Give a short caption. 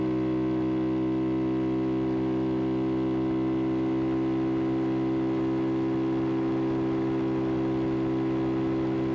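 Fuel-injected GY6 171cc scooter engine in a Honda Ruckus under full throttle.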